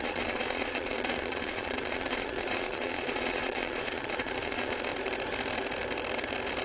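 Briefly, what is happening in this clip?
Motorcycle cruising at highway speed: a steady rush of wind and road noise over the bike-mounted microphone, with the engine's even drone underneath and no change in speed.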